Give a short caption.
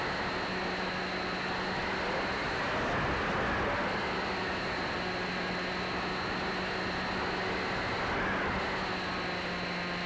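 Electric motor and propeller of an AXN Clouds Fly Floater RC foam plane running steadily in flight, heard up close from a camera taped to the plane's nose. The pitch shifts a little a few times.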